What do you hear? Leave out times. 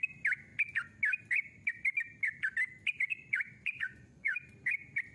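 Yellow-vented bulbul (trucukan) singing long, continuous runs of rapid chattering notes, broken by a few short pauses.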